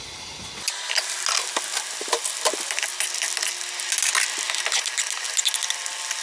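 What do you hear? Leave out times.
Earthenware hot pot of mushrooms and vegetables boiling in broth: irregular ticking, popping and sizzling of the bubbling liquid, with a few louder knocks of the pot.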